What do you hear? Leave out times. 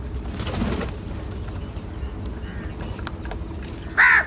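House crows feeding and calling now and then, with short single caws.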